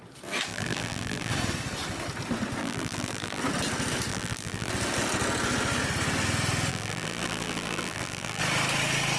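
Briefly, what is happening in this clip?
A few knocks.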